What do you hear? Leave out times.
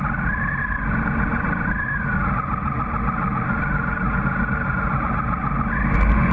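Motorcycle engine running steadily on the move, mixed with the engines of a pack of other motorcycles.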